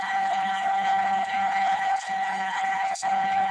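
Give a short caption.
Countertop blender running steadily as it blends a thick green mixture.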